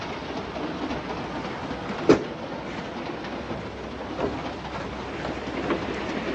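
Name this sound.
train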